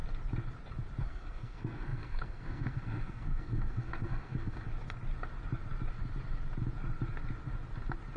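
A bicycle riding over a rough lane, heard through a camera mounted on the bike: a steady low rumble with frequent irregular rattles and knocks, and a faint steady high hum.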